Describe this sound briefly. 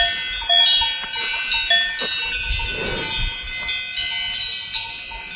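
Cowbells on grazing cattle clanking and ringing, an irregular, overlapping jangle of bells at several different pitches.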